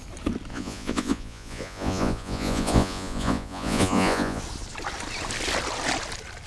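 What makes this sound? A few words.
grass rustling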